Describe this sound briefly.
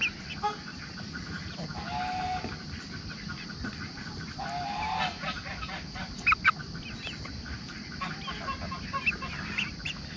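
Young chickens pecking papaya seeds from an open palm: clusters of sharp pecking taps with short chirps.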